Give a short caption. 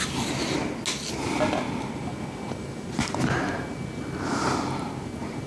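Metal spoon scraping soft cheese out of a plastic tub into a glass bowl.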